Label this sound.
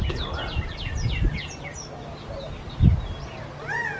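quail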